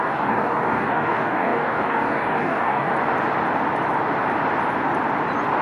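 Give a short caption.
Steady, even rumble of a diesel-powered commuter train moving away into the distance.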